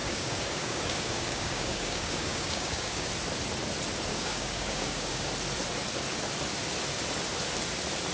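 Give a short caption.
Heavy rain pouring steadily onto a wet road, an even hiss with no let-up, with a low hum of traffic beneath it.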